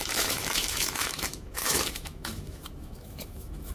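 Foil wrapper of a trading-card booster pack crinkling as it is pulled open by hand. The crinkling dies away about two seconds in, leaving only a few faint ticks.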